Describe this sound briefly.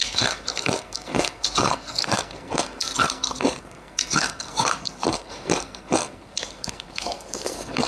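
Mouthfuls of crushed ice crunched and chewed close to a clip-on microphone: a dense, irregular run of sharp, crackling crunches.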